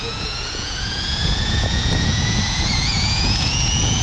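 Electric motors of a motorized LEGO Technic 42172 McLaren P1 (eight motors, four per rear wheel) whining as the model drives, the pitch rising steadily as it speeds up, over a low rumble.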